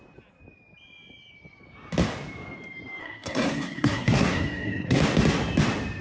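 A run of sharp bangs and pops, starting about one and a half seconds in and loudest a little past halfway, from smoke grenades bursting.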